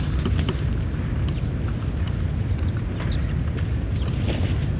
Berlin Tempelhof Birds - dun crows
dun crows have taken over, picking sunflowerseed
Berlin, Germany, 13 November